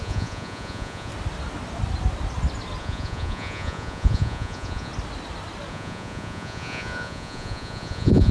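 Domestic cat meowing twice, short and faint, about three and a half seconds and seven seconds in, each cry falling in pitch. Low rumbling and thumps run underneath, with a louder low thump near the end.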